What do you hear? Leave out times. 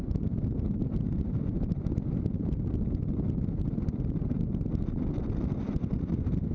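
Motorcycle riding at road speed: wind buffeting the microphone and the bike's engine blend into a steady low rumble.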